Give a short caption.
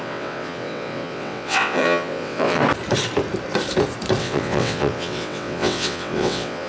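Kitchen knife slicing cucumber on a wooden cutting board.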